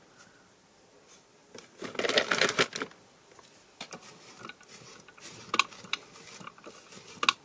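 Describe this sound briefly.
Small round magnets snapping down one at a time onto the metal base of a stamping platform.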